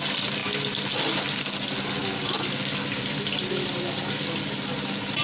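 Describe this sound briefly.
Sliced onions sizzling in hot oil in a large metal pot, stirred with a metal spatula that scrapes the pot.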